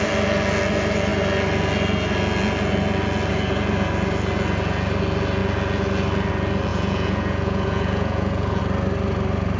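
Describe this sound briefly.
Several racing powerboats' outboard engines running at high revs, their overlapping pitches wavering up and down.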